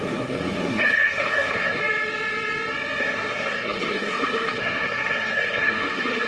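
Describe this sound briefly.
Fire engine and rescue van engines running as they drive off amid street traffic.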